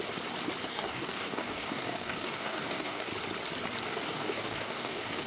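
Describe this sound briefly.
A small stream of water running and pouring over a little drop, a steady rushing splash.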